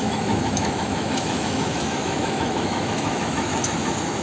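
Steady broad background noise, like distant machinery and wind on the open deck, with faint ticks about every two-thirds of a second.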